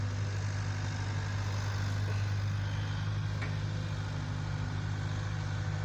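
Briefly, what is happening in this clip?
An engine running steadily at an even speed, a low hum throughout, with a few short knocks.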